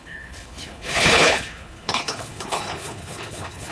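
Empty 1 lb propane cylinder being screwed onto the refill adapter on a 5-gallon propane tank: metal threads scraping and rubbing with small clicks through the second half. About half a second in there is a short, louder rasping rush.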